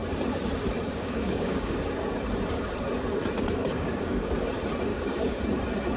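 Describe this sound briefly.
Passenger coach wheels running along the track, a steady rumble with a few sharp clacks over rail joints, heard from the open verandah of a moving train.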